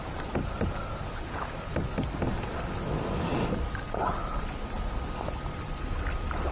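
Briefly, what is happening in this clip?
Lake water lapping against a plastic sit-on-top fishing kayak, with wind rumbling on the microphone.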